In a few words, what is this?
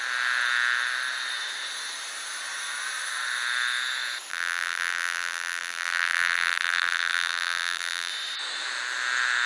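honeybees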